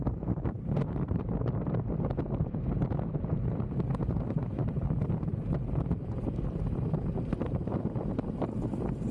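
Wind buffeting the microphone and tyre rumble from a stand-up electric scooter rolling at steady speed over a coarse chip-seal road. Frequent small clicks and knocks run through it.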